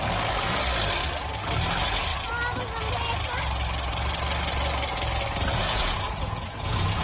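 FSO 125p 1500's overhead-valve four-cylinder engine idling steadily just after being started, heard close up over the open engine bay.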